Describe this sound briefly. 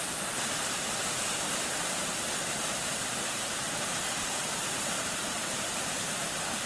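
Steady rush of water falling down an ice-covered waterfall.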